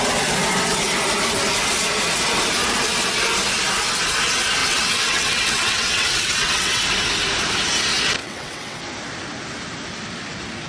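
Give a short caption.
Harrier jump jet's Pegasus turbofan in a hover.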